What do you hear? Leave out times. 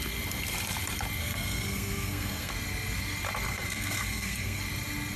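Remote-control Cat 349 model excavator working, its motors whining steadily, with sharp clinks of shale chips knocking and falling as the bucket lifts and swings.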